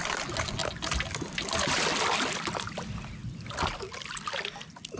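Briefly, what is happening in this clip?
A small hooked fish splashing and thrashing at the water's surface beside the boat.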